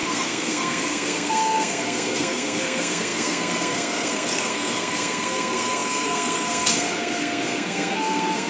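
Automatic car wash tunnel running, heard through the viewing-window glass: a steady rush of spraying water and spinning cloth brushes. Faint thin tones come and go over it, stepping between a few pitches.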